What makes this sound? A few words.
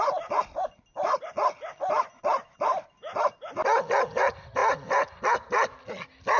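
dog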